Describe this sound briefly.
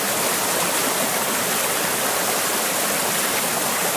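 Shallow rainforest stream running and splashing over granite rocks, a steady rush of water.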